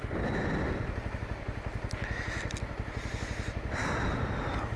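Motorcycle engine running steadily with an even, low pulse, with two brief swells of hiss about half a second in and about four seconds in.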